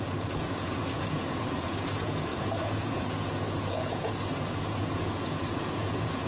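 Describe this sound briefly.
Butter melting and gently sizzling in a stainless steel saucepan.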